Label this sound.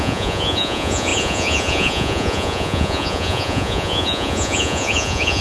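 bird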